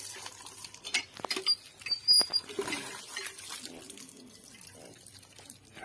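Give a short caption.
Water hand pump being worked by its handle.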